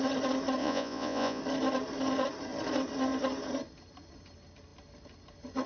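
Homemade small CNC lathe cutting a groove in a 48 mm S45C steel bar with a 2 mm grooving tool at 100 rpm: a steady grinding cutting noise over a hum from the spindle drive. The noise drops away sharply about three and a half seconds in, then the loud cutting noise returns just before the end.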